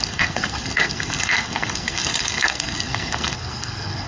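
Cabbage leaves crunching and snapping as they are pulled apart and handled: a run of sharp, irregular crackles lasting about three seconds.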